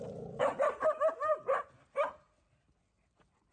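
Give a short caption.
A dog barking: a few short barks.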